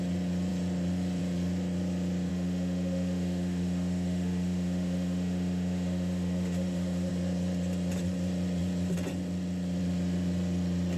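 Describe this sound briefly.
Ditch Witch SK600 tracked mini skid steer's engine running at a steady, even pitch while the machine drives and works its loader arms in the dirt.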